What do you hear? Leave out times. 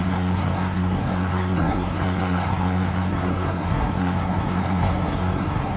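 A diesel railcar running steadily, heard from inside the cabin: a constant low engine drone with a hiss of running noise over it.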